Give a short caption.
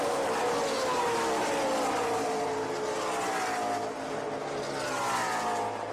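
NASCAR race trucks' V8 engines at full throttle as the pack streams past the grandstand, each truck's engine note dropping in pitch as it goes by, many overlapping.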